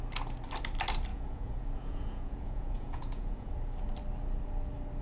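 A few clicks of a computer keyboard and mouse in short clusters, near the start, around one second and again around three seconds, over a steady low hum.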